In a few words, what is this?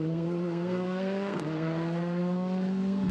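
rally car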